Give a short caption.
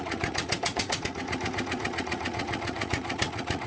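Petter AVA1 single-cylinder air-cooled diesel stationary engine running with an even beat.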